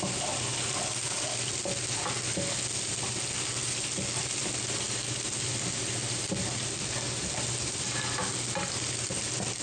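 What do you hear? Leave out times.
Chopped garlic sizzling in hot olive oil in a non-stick frying pan: a steady frying hiss, broken by short scrapes and taps as a plastic slotted spoon stirs the pan now and then.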